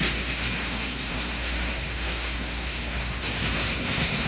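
Shopping cart rolling over a concrete floor: a steady rumble with a constant hiss behind it.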